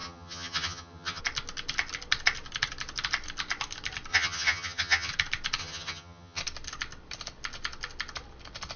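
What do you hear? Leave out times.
Continuous fast touch typing on a Ducky Mini 60% mechanical keyboard with clicky Cherry MX Green switches, plate-mounted in a heavy aluminium case: a dense stream of key clicks with a few short pauses.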